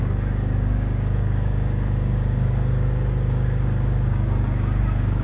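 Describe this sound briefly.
Open boat tram running, heard from on board.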